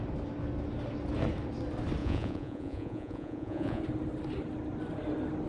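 Scania K230UB city bus heard from inside the passenger cabin while under way: its 9-litre five-cylinder engine and drivetrain make a steady drone with a constant hum over a low rumble. A few brief knocks and rattles sound through it.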